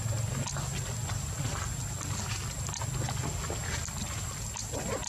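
Outdoor forest ambience: a steady thin high-pitched drone over a low hum, broken by scattered sharp clicks and ticks about once a second, with a few faint short squeaks near the end.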